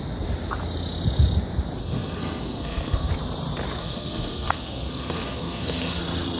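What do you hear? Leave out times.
Insects chirring in a steady, high-pitched chorus, with a few faint clicks here and there.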